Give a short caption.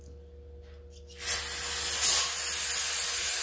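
Aerosol brake cleaner sprayed into a freshly honed brake master cylinder bore to flush out the honing residue: two long hissing bursts.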